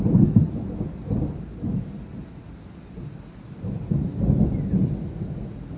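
Thunder rumbling in rolling peals: a deep rumble carries on and fades, then swells again about three and a half seconds in before dying away.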